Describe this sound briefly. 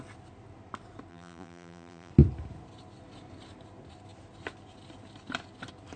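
Parts of a Paslode IM350/90 gas nail gun being handled and fitted by hand.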